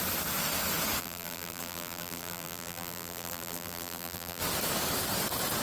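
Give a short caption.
Rocky woodland brook running over stones and a small cascade: a steady, even rush of water.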